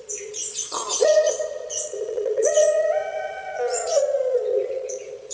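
Puter pelung (Barbary dove) cooing: one long, wavering coo that starts about half a second in, steps up in pitch midway and slides down toward the end, with high chirps from smaller birds over it.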